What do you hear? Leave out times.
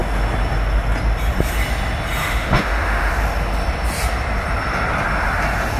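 Norfolk Southern freight train rolling past with a steady low rumble of diesel locomotives and cars on the rails.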